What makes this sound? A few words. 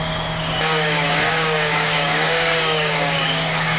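power saw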